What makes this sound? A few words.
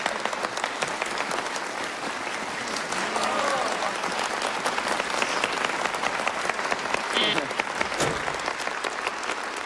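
audience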